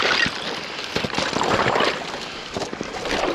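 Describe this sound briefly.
Legs wading through a flooded swamp skinned over with ice: the ice sheet crackles and breaks and water sloshes with each stride, in three bursts.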